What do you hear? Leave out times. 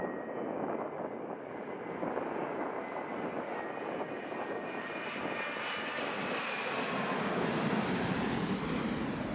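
Twin-engine widebody jetliner on approach with gear down, passing low overhead.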